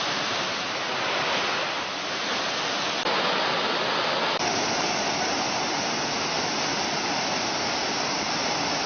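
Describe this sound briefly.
Iguazu Falls, a very large waterfall, with a steady, dense rush of falling water.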